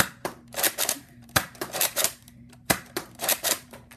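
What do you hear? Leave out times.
Nerf Accustrike Raptorstrike dart blaster fired shot after shot, with its magazine being emptied: a string of sharp snapping clicks, some single and some in quick clusters of two or three.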